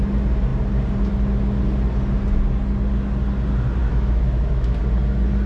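Funicular railway car running up its incline, heard from inside the car: a steady hum with a constant drone and a deep rumble underneath.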